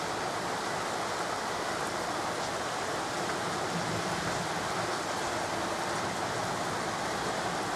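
Heavy rain pouring down, a dense, even hiss that stays steady throughout.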